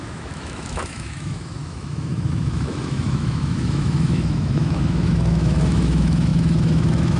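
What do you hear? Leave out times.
Motor scooter engine running at riding speed with wind noise, a steady low drone.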